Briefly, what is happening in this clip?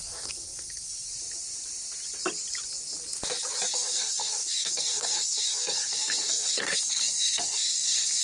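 Metal spoon clinking and scraping in an enamel bowl as red paste is stirred, over a steady chirring of crickets.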